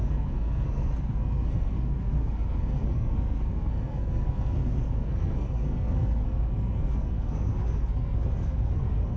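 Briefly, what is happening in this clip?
Steady engine drone and road noise inside a short bus's cabin as it cruises on the highway, with a faint steady whine over it.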